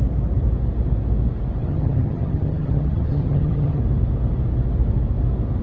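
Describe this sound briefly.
Steady road noise inside a moving car's cabin at cruising speed: a low rumble of tyres and engine.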